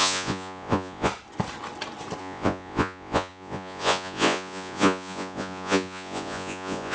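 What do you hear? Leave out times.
Cardboard boxes being handled and opened: packing paper rustling and crinkling, with many irregular sharp clicks and knocks as the boxes and bagged parts are moved about.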